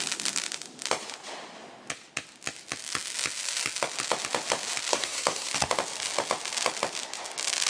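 Consumer fireworks crackling: a rapid, irregular run of sharp pops from crackling stars, growing thicker after the first couple of seconds.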